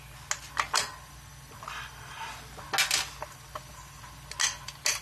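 Sharp clicks and knocks of a hard plastic airless tiller wheel being turned on its steel axle and a metal lynch pin being fitted through the wheel hub and axle. They come at irregular intervals, the loudest about four and a half seconds in.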